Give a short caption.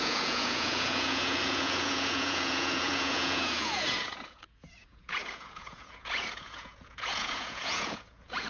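ARRMA Mojave radio-controlled desert truck being driven hard through sand: its electric motor whines up and down in pitch with the throttle over the hiss of tyres churning and throwing sand. It swells and fades as it passes close.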